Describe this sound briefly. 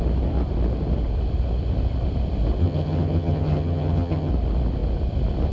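Steady wind rush buffeting the microphone of a hang glider's boom-mounted camera in flight, a continuous low rumble that does not let up.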